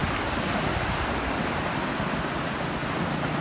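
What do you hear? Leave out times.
Small waves breaking and washing up a sandy beach.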